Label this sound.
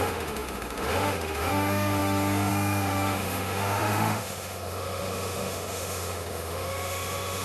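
brush cutter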